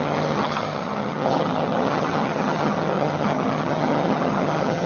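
Steady rumbling noise of an ice rink during a hockey game, with a couple of faint sharp sounds about a second in.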